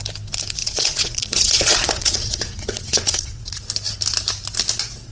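Silver foil wrapper of a 2021 Topps Opening Day baseball card pack being torn open and crinkled by hand, a stream of irregular crackles, over a faint low hum.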